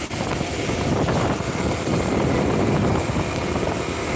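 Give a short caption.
Wind buffeting the phone's microphone on a moving motor scooter, a loud, steady rush of noise.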